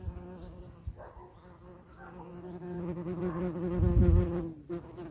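A flying insect buzzing close to the microphone, its hum wavering in pitch and growing louder before cutting off suddenly near the end. A few low bumps come about two thirds of the way in.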